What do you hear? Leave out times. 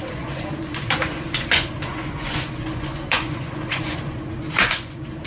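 Cybex Gazelle S twin stroller being handled at its handlebar: irregular sharp clicks and knocks from the frame.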